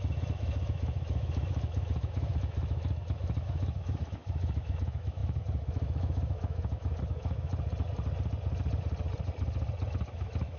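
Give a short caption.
Buell XB9S Lightning's air-cooled V-twin engine idling steadily, a constant low, rapidly pulsing throb.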